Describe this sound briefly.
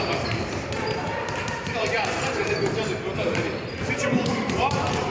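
Basketballs being dribbled on a hardwood gym floor, many quick bounces throughout, over indistinct voices in a large, echoing gym.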